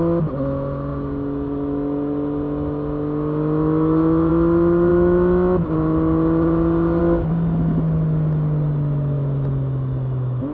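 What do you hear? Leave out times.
Triumph Street Triple's inline three-cylinder engine through an SC-Project SC1-R slip-on exhaust with its dB-killer fitted, heard from the rider's seat while riding.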